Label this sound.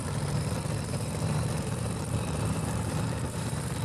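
race car engine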